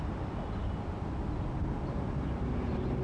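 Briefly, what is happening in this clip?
Low, steady outdoor rumble, typical of wind on the microphone.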